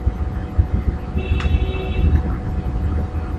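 Steady low background rumble, with a brief high-pitched tone and a click about halfway through.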